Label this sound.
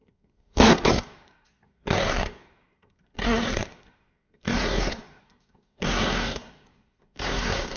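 air chisel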